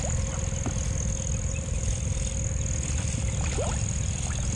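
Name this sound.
water splash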